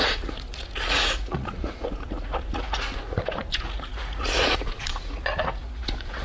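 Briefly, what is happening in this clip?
Close-miked eating: bites into a chili-sauce-dipped vegetable sausage and wet chewing.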